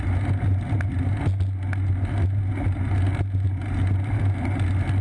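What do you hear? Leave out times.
Steady, loud low rumble of wind and road vibration on the microphone of a GoPro Hero 2 mounted on a bicycle's seat post while riding over damp pavement.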